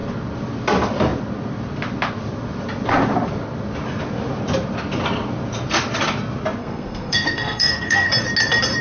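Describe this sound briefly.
A few scattered light knocks and taps.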